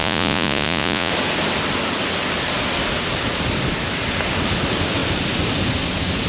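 Steady rushing noise spread evenly from low to high, with an unsteady rumble underneath.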